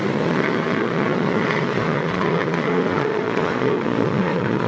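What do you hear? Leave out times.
Dirt-track race car's V8 engine running hard as it laps the oval, its pitch rising and falling again and again as it goes off and back on the throttle.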